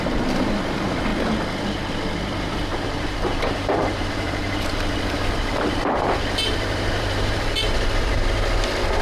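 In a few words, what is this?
skid steer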